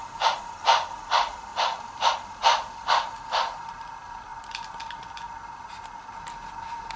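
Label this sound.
model locomotive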